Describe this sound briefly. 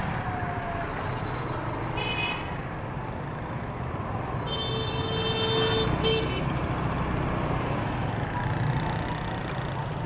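Motorcycle engine running under busy street traffic while riding.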